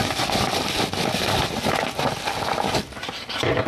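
Brown paper mailer bag crinkling and rustling as it is handled close to the microphone, a dense crackle of small clicks that eases off after about three seconds.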